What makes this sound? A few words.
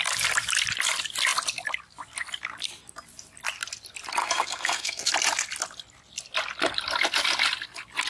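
eels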